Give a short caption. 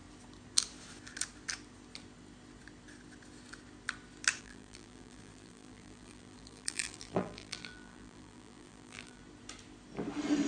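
Dried tamarind pods being peeled by hand, their brittle shells cracking off with scattered small cracks and clicks.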